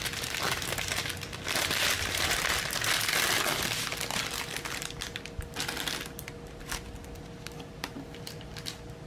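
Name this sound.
plastic bag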